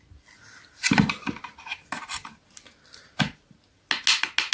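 Screwdriver prying the plastic housing of an Opel Corsa D door lock actuator off its metal lock body: scattered clicks, scrapes and knocks of metal on plastic, ending in a quick run of sharp clicks as the clips give.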